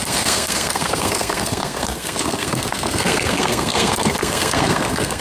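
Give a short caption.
Wet leaves, twigs, stones and small fish tumbling out of a nylon mesh fishing net onto a plastic tarpaulin: an irregular crinkling patter of many small hits, with a few sharper knocks.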